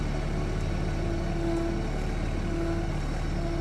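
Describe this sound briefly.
Tractor engine running steadily while towing a loaded drag sled.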